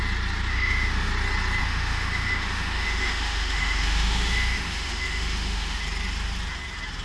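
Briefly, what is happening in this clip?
Loaded Isuzu six-wheel dump truck reversing: its high reversing beeper repeats steadily over the low diesel engine rumble.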